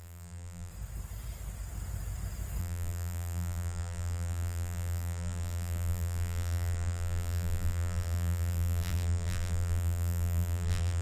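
Diesel freight locomotives approaching, a low engine rumble growing steadily louder, over a steady high-pitched drone of insects.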